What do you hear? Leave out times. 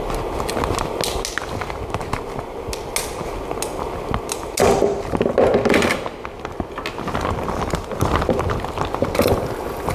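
Hand-rinsing a resin 3D print in a plastic tub of isopropyl alcohol: irregular clicks and knocks of the build plate and print against the plastic tub, with liquid swishing and scrubbing.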